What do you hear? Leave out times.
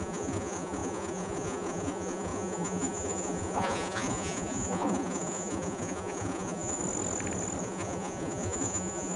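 Insects trilling steadily in a high, softly pulsing tone over a low background rumble, with a few sharp clicks.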